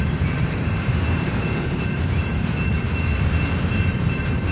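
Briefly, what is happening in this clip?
Double-stack intermodal container cars rolling steadily past on the rails, a continuous rumble of wheels and cars with a steady high-pitched whine over it.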